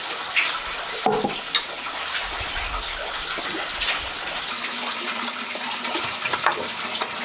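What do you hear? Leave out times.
Steady rush of running water, with scattered clinks and knocks of porcelain bowls, chopsticks and a ladle as food is dished up.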